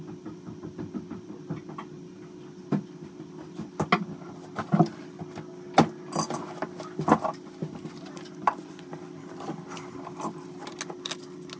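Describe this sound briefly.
Scattered clicks and knocks from tools being handled, over a steady low hum.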